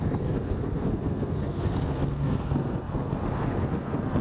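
Car engine running with a steady low rumble, a faint hum coming through about two seconds in.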